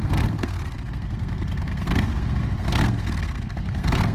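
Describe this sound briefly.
Harley-Davidson Twin Cam 45-degree V-twin running at a lumpy idle.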